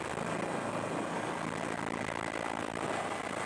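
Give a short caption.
Helicopter engine and rotor running steadily on the helipad before takeoff, heard from inside the cabin, with a thin, steady high whine over the dense rumble.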